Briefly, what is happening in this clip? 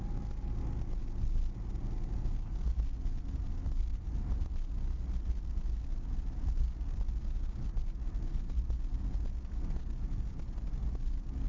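Inside the cabin of a Lada 2104 cruising along a multi-lane road: a steady low rumble of engine and road noise.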